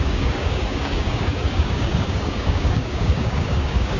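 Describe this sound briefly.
Ocean surf washing in a steady, continuous rush, with wind rumbling on the microphone.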